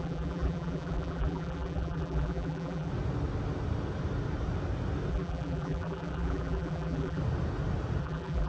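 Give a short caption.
Steady flight-deck noise of a Boeing 747-400 in flight on approach: an even, deep rush of airflow and air-conditioning.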